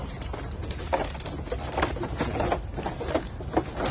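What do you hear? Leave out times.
Footsteps knocking irregularly on wooden boardwalk planks.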